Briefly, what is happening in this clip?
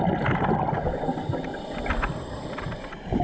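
Scuba regulator breathing heard underwater: long stretches of bubbling exhaled air alternating with a hissing inhale, over a few slow breaths.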